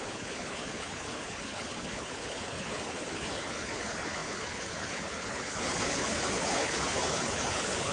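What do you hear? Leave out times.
Whitewater of a waterfall rushing through a narrow rock gorge.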